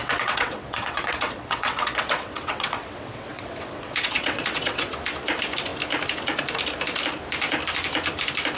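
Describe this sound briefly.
Steady fast typing on mechanical keyboards.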